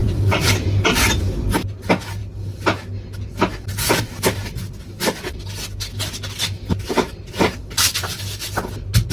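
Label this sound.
knife chopping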